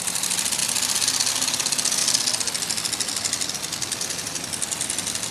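Two-wheel-drive pulling truck's racing engine held at high revs under full load as it drags a weight-transfer sled, a steady, rapid engine note.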